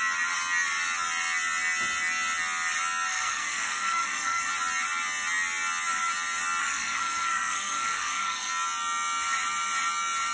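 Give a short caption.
Electric beard trimmer buzzing steadily as it cuts hair above the ear, worked in upward and downward strokes.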